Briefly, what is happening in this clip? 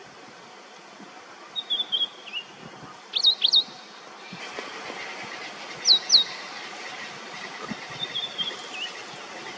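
Birds calling.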